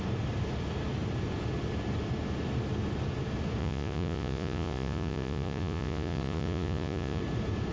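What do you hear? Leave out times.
Helicopter in steady cruise, heard from inside the cabin: a loud, unbroken drone of rotor and engine.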